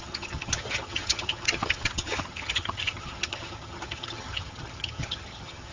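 A litter of puppies scuffling and play-biting one another: many small irregular clicks, scratches and chewing sounds from their claws and mouths.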